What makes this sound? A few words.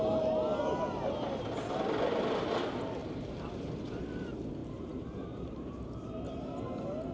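crowd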